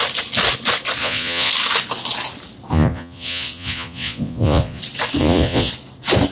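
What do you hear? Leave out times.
Plastic food packaging crinkling and rustling as it is handled, in two long spells, with a few dull knocks of things being set down in between.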